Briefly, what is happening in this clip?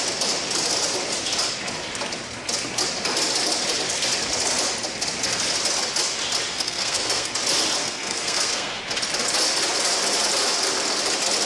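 Hail pelting the window glass and roof in a loud, unbroken clatter of countless rapid hits.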